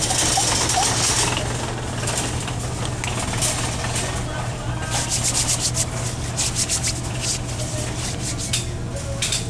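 Close rubbing and scraping handling noise. It starts with a scratchy rub, then a quick run of short scratchy strokes about five seconds in and a few more near the end, over a steady low hum.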